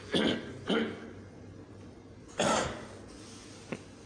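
A person coughing three times: two coughs about half a second apart, then a third a second and a half later.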